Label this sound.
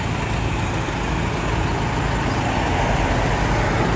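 vehicle engine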